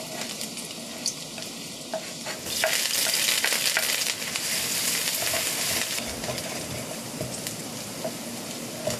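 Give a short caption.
Minced garlic, shredded green onion, red paprika and sliced shiitake sizzling in hot oil in a wok as they are stir-fried with a wooden spatula.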